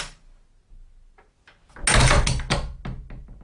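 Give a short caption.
Farm door latch and door worked over and over, with silence between each go: rattling clicks, quick double clicks of the metal latch, and heavy shuts that thud and ring on briefly.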